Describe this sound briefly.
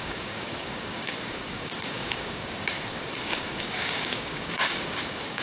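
A sheet of kami origami paper being folded and shaped by hand: irregular crinkles and short, sharp crackles as the paper is bent and creases are pressed.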